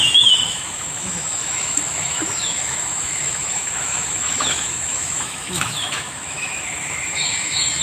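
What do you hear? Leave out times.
Riverbank ambience: a steady high-pitched insect drone over soft background noise.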